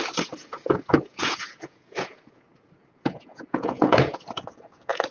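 Plastic shrink wrap crinkling and tearing as it is stripped from a Panini Prizm Draft Picks football card hobby box, then the cardboard box being handled and opened. It comes as irregular short crackles and rustles, with a brief pause in the middle.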